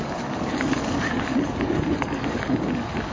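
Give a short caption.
Mountain bike ridden along a dirt single-track trail, heard from a camera on the move: steady wind noise on the microphone with uneven low rumbling swells, and a few sharp knocks and rattles from the bike over bumps.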